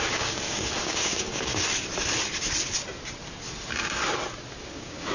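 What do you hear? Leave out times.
Hands squeezing and crushing packed baking soda: a dense, soft crunching and crackling.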